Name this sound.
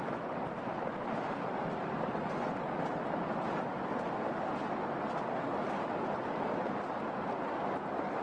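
rain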